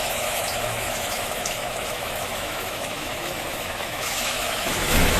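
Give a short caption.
Raw potato and sago pakora batter sizzling steadily as it deep-fries in hot oil in a kadai.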